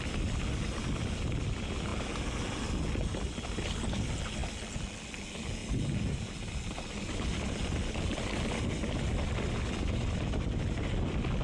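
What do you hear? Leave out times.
Mountain bike rolling down a rocky descent, with wind buffeting the helmet chin-mounted camera's microphone and the tyres and bike rattling over rock.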